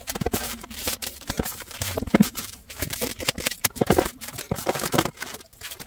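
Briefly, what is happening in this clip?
Pads of scrapbook paper being slid, flipped and stood upright against each other on a shelf: papery rustling and shuffling with scattered light knocks.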